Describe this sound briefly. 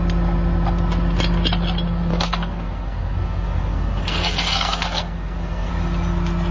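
Heavy diesel truck engine running steadily.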